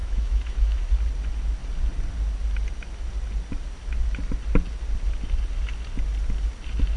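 Mountain bike rolling down a rocky dirt singletrack: a steady low wind rumble on the action camera's microphone, with scattered clicks and knocks as the bike rattles over stones, one sharper knock a little past halfway.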